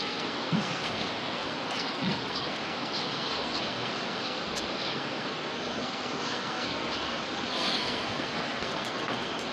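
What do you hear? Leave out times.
Steady rushing water noise.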